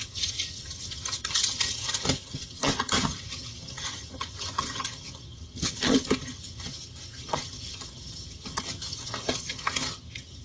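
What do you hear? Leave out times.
Hands crushing and crumbling a dried block of baking soda and gym chalk with a dry cornstarch crust: irregular crunches and crackles as chalky chunks break, with softer crumbling and rustling between.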